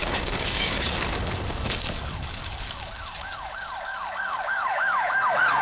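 An explosion: a sudden loud blast at the start trailing into a heavy rumble and noisy debris. From about two and a half seconds in, an emergency-vehicle siren joins, repeating quick falling sweeps about three times a second.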